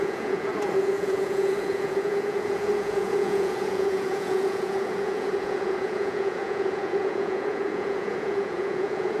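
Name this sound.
go-kart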